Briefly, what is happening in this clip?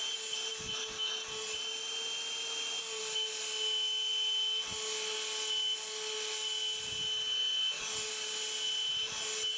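Novete cordless handheld wet-and-dry vacuum cleaner's 100 W motor running steadily with a high whine, its nozzle rubbing over carpet with short scuffs throughout.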